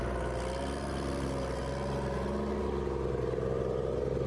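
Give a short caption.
Heavy diesel machinery working a maize field.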